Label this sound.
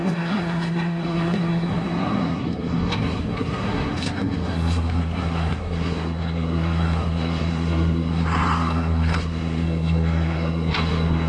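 fire truck engine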